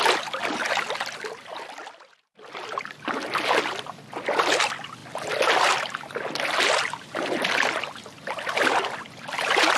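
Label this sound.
water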